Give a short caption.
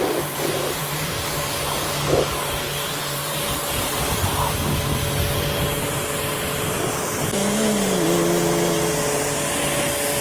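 Starq AWP 2.8 electric pressure washer running at full pressure, its motor humming steadily under the hiss of the water jet spraying against the car's bodywork and glass.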